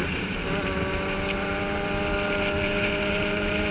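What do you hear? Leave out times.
On-board sportbike engine running hard through the gears.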